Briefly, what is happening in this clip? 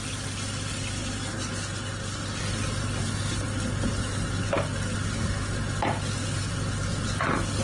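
Kitchen tap running into a ceramic sink as hands and brush heads are rinsed under the stream, with a few sharp clicks and knocks of things handled in the sink.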